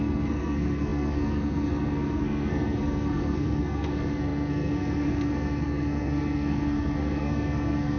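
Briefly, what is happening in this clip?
Airbus A321 cabin noise during the climb after takeoff, heard from a window seat over the wing. The CFM56 turbofans at climb power give a loud, constant drone with several steady tones over a rushing airflow.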